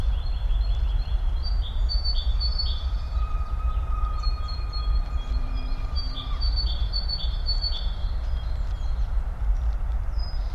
(remote microphone: AOM5024/ IQAudio/ RasPi Zero/ LTE modem)